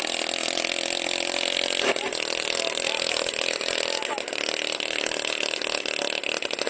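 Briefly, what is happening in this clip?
An engine running steadily.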